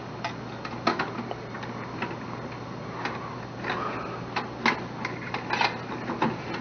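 Irregular light clicks and taps of wires and crimped connectors being pushed and routed behind the relay inside a sheet-metal air handler cabinet, over a steady low hum.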